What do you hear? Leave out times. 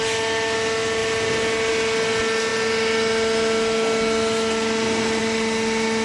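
Hydraulic baler's power unit running: the electric motor and pump give a steady, pitched mechanical hum that holds at an even level throughout.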